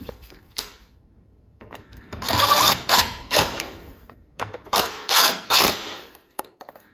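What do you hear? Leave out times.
Rear tank bracket being fitted onto a string trimmer's plastic fuel tank by hand: scattered clicks and knocks.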